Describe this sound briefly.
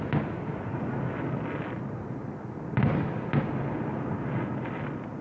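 Aerial firework shells bursting: about fourteen sharp bangs at irregular intervals, some in quick pairs and one quick triple, each trailed by a lingering rumble.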